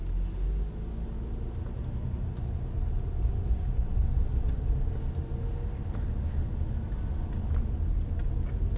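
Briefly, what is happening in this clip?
Car engine and road rumble heard from inside the cabin as the car pulls away from a stop.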